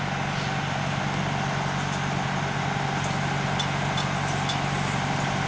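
Steady low hum of the yacht's engine running, heard inside the cabin, with a few faint metallic clinks as a pot lid is lifted off a steaming pot.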